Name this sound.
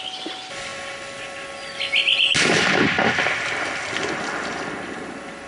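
shotgun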